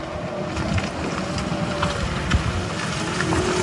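GMC Hummer EV pickup rolling along a muddy dirt trail toward the microphone: a steady low rumble of its tyres on the dirt, with faint thin tones and a few small clicks.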